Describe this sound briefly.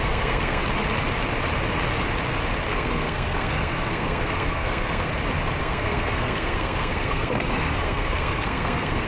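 Steady noise of a bus driving fast on a wet highway in heavy rain: engine, tyres hissing through water and rain on the bodywork.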